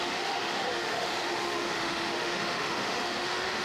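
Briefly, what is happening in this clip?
Motorcycle and car engines running hard at high revs as they circle the steep wooden wall of a well-of-death drum. The noise is loud and unbroken throughout.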